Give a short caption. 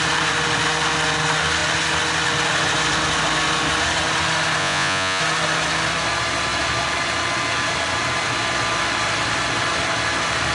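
Countertop blender motor running steadily at full speed, whirring a thin semolina and flour batter for baghrir.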